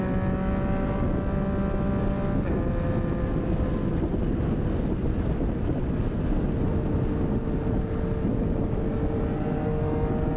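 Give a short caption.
Yamaha MT-09 three-cylinder engine running at steady high revs through a replica Akrapovic exhaust, with heavy wind rush on the microphone at highway speed.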